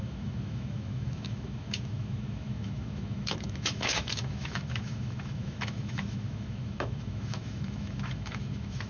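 Trading cards in plastic holders and a paper slip being handled on a tabletop: a quick cluster of clicks and rustles about three and a half seconds in, then a few scattered light clicks, over a steady low hum.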